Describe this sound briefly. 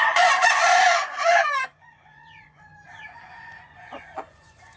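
Gamefowl roosters crowing and clucking.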